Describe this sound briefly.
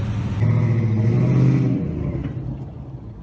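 2005 Cadillac Escalade's 6.0-litre V8 running.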